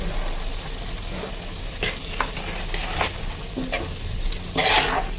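Steel spatula stirring soya chunks and shredded cabbage frying in a kadhai, with scattered scrapes and clacks of the spatula against the pan. The loudest strokes come about four and a half seconds in and just before the end.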